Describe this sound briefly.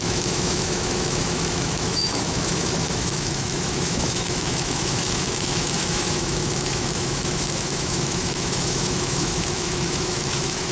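Beef cubes sizzling steadily on a hot cast-iron griddle, with a low steady hum underneath.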